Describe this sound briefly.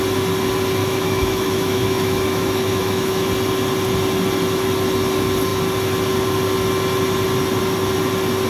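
Steady hum of a Tullu electric water pump running as it lifts the supply water, with one constant mid-pitched tone over it. A few soft thumps break in.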